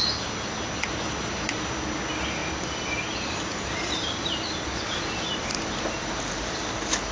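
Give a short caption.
Outdoor background ambience with many faint, scattered high chirps of small animals, insects or birds, over a steady hiss.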